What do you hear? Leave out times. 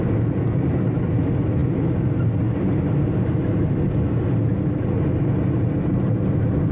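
Steady engine and road noise heard from inside a moving vehicle, even and unbroken throughout.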